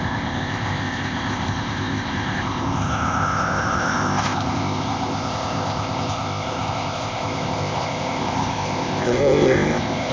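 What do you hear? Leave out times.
Diesel farm tractor engine running steadily under load while pulling a cultivator across a field.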